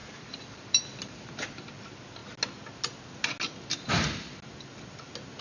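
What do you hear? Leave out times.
Scattered small metal clicks and taps from hands fitting the outside bearing retainer onto a car's rear axle hub.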